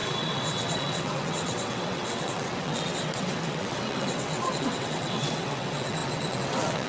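Drawing on paper: short, irregular scratchy strokes of a pen on paper, coming in quick runs.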